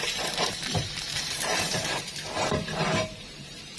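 Frying pan scraping and knocking against a ceramic plate as a pan-fried pizza is slid out onto it, over a faint sizzle from the hot pan. There are several short knocks, the loudest nearly three seconds in, and then the clatter stops.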